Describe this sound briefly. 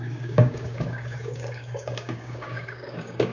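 Water running and draining through a plastic colander into a stainless steel sink.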